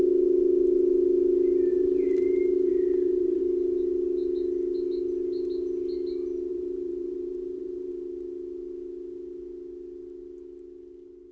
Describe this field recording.
On your way at Hoscheid Klangwanderweg - sentier sonore, in the forest you can find this sound object by Michael Bradke entitled Röhrenglockenreihe. Its an instrument consisting of a group of steel tube hanging in a wooden frame, that can be played with a rubber ball sticks. Hoscheid, Klangobjekt, Röhrenglocken, Auf dem Klangwanderweg von Hoscheid. Im Wald findest du dieses Klangobjekt von Michael Bradke mit dem Titel Röhrenglockenreihe. Es ist ein Instrument, das aus einer Gruppe von gestimmten Stahlröhren besteht, die in einem hölzernen Rahmen hängen und wird mit einem Gummistock gespielt. Mehr Informationen über den Klangwanderweg von Hoscheid finden Sie unter: Hoscheid, élément sonore, tuyaux sonnants, Cet objet de Michael Bradke intitulé les Tuyaux Sonnants se trouve sur le Sentier Sonore de Hoscheid, dans la forêt. C’est un instrument composé d’un groupe de tubes en acier suspendus dans un cadre en bois sur lequel on joue avec des petits marteaux en caoutchouc.